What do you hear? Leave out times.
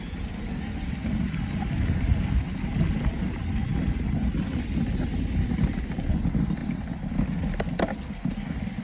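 Riding a mountain bike over a dry, dusty dirt trail: a steady low rumble of tyres on dirt and wind on the microphone, with a few sharp clicks and rattles later on.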